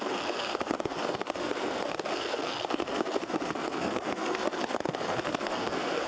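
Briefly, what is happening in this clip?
Fireworks going off in a dense, unbroken barrage of rapid pops and crackles, with hissing as ground fountains spray and shells launch.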